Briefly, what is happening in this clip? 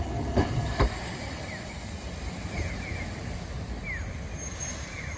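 Kagoshima City streetcars running on the rails through a curve: a steady low rumble with thin wheel squeal and clicks over the track.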